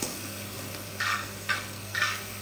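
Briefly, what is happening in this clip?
Meat ragù sizzling in an aluminium frying pan over a gas flame.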